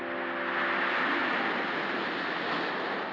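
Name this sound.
surf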